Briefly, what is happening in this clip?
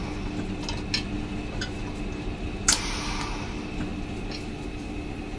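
TIG welder tack-welding stainless-steel rod.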